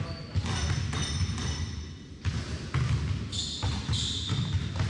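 Basketball game in a gym: the ball bouncing on the hardwood court with repeated thuds, in a large echoing hall, with players' voices now and then.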